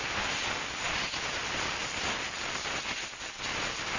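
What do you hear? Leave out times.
Compressed-air spray gun hissing steadily as it blasts a cleaning mist over a CV axle joint. A few faint clicks and scrapes of a hand tool on the grease-packed joint in a vise come first.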